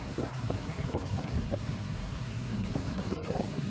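Cabin noise inside a moving car: a steady low rumble of engine and road.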